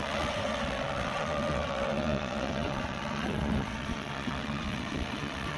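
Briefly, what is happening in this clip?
Kubota tractor engine running steadily while plowing, a constant loud hum with a slightly wavering pitch.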